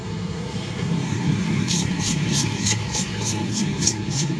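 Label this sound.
brush on concrete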